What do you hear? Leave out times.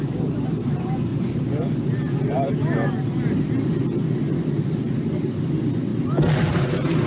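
Archival news-film sound played back through a hall's speakers: a steady windy rumble with faint voices of onlookers.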